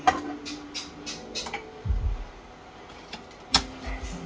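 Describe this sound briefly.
Kitchen clatter of utensils and dishes being handled: scattered clicks and knocks.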